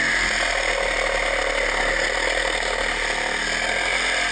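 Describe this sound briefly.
Handheld reciprocating saw running and cutting into a panel of the dome, with a steady high-pitched whine.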